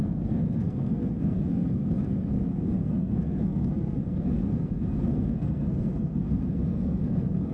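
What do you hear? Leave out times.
Jet airliner cabin noise heard from a window seat over the wing: a steady, loud, low rumble of engines and wheels as the plane rolls along the ground.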